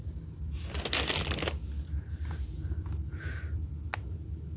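Clear plastic bags of dog treats crinkling and rustling as they are handled and picked up, loudest about a second in, with a short click near the end.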